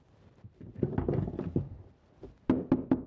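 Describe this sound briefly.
Wooden beehive frame parts clicking and clacking as they are set into a wooden assembly jig. Later come a loud knock.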